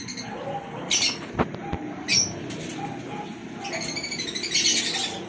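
Racing pigeons' wings flapping as a small flock of young birds flies overhead, in a few short bursts, the longest about three and a half to five seconds in.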